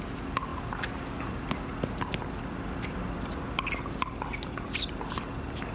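Pickleball paddles hitting a plastic ball in a doubles rally: a string of sharp, irregular pops, over a steady low hum.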